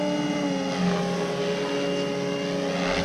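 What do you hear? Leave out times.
Flex Cap 232 RC aerobatic model plane flying, its motor and propeller giving a steady buzz whose pitch rises and falls with the throttle.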